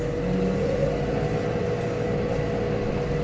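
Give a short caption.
Case Maxxum 150 tractor engine running steadily under load while pulling discs, heard from inside the cab, with a constant whine over the engine note. Its pitch swells and dips several times.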